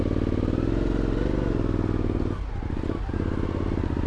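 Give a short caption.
Suzuki V-Strom motorcycle engine running as the bike rides off at low speed through town.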